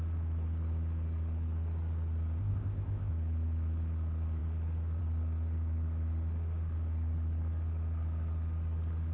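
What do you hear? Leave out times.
Lamborghini R6.140 DCR tractor's 6.1-litre six-cylinder diesel engine running at steady revs, its pitch and level unchanging throughout.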